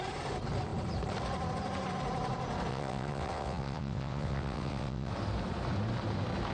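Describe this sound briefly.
Motor and gears of a radio-controlled car whining as it drives over gravel, the pitch rising and falling as it speeds up and slows down.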